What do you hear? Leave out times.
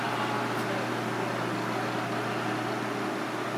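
Steady whirring hum of kitchen ventilation machinery.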